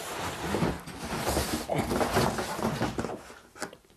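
Cardboard scraping and rubbing as a hard plastic case is slid up and lifted out of a large shipping box, with a sharp knock near the end.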